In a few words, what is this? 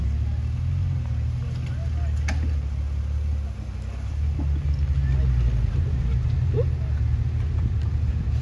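vehicle engine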